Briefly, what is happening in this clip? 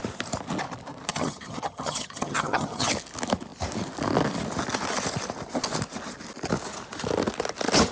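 Cardboard delivery box being torn open by hand: ripping cardboard and tape, with crinkling, rustling packaging.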